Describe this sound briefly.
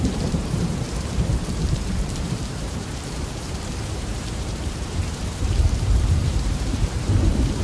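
Steady rain with thunder rolling through it.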